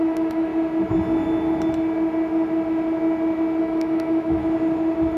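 1986 Mazak QT10N CNC lathe running with a steady hum while its turret brings the bar puller in toward the chuck, with a few light clicks.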